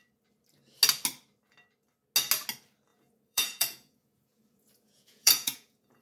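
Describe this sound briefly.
Metal spoon clinking against a ceramic bowl as a salad is tossed: irregular sharp, ringing clinks, often two or three close together.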